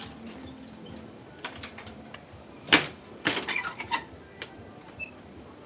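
Metal clicks, clacks and rattles of a key and padlock being worked on a rusty barrel-bolt door latch, with one loud clack about two and a half seconds in and a quick cluster of clicks just after.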